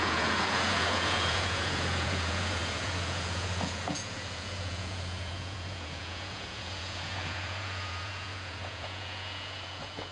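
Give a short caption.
NT100 diesel railcar idling.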